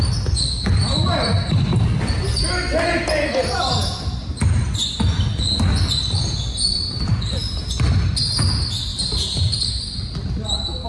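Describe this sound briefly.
Basketball dribbled and bouncing on a hardwood gym floor, sharp irregular bounces echoing in a large hall, with players' voices calling out.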